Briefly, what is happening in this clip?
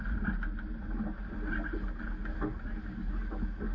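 Water rushing and splashing past the hull of a Vaucluse Junior sailing dinghy moving fast, with wind buffeting on the microphone.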